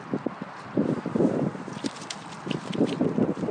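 Rustling and knocking handling noise in grass and mud as the landed mullet is shifted beside a pair of rubber boots. It comes in two irregular bursts, with a few sharp clicks between them.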